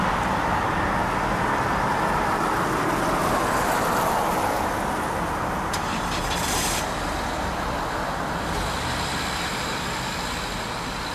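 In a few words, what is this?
engine noise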